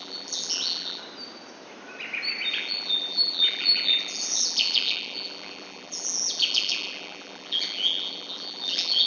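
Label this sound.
birds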